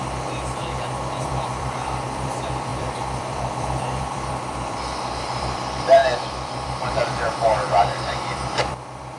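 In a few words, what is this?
boat engine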